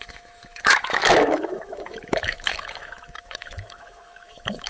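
Lake water splashing and gurgling around a small waterproof camera as it is swept under and through the water, with irregular knocks and rushes of noise, the loudest about a second in.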